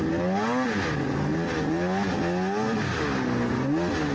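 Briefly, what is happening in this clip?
Snowmobile engine running under the rider, its pitch rising and falling again and again as the throttle is worked on and off.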